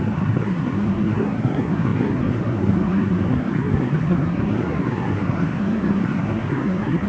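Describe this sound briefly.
Ocean surf breaking along a wide sandy beach: a steady, even roar with no single wave standing out.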